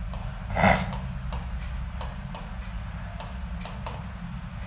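Chalk writing on a blackboard: a quick, uneven series of light taps and clicks, about three or four a second, with one short scrape a little under a second in.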